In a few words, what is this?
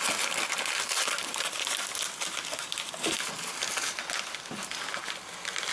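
plastic bag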